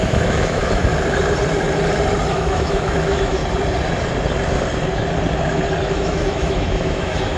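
Alstom diesel-electric locomotive running steadily as it pulls its train away, with a thin steady hum.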